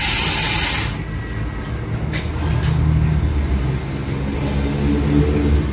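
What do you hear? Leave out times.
Burmese python hissing.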